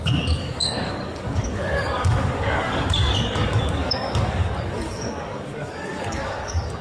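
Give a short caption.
Basketball dribbling on a hardwood gym floor, a run of repeated thumps, with short high sneaker squeaks and voices calling out, all echoing in the gym.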